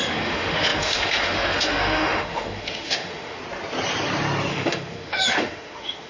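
Handling of a Canon iR3300 photocopier: the document feeder lid is lifted and shut over an original on the glass, with rustling and several sharp plastic clicks. A short squeaky rattle comes about five seconds in, just as the start button is pressed.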